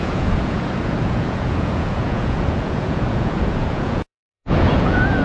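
Steady rushing of wind on the microphone and ocean surf, with a moment of dead silence about four and a half seconds in where the audio cuts.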